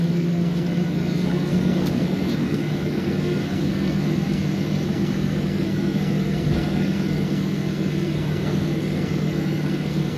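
Steady low drone of an airliner's jet engines at taxi power, heard from inside the passenger cabin as the plane taxis after landing, with a constant low hum under it.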